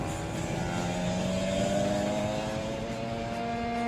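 Racing kart engine running at high revs, its note climbing slowly and then holding steady.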